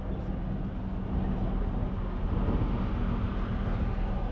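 Car engine running at a steady idle, a low even hum with a broad rush of noise over it.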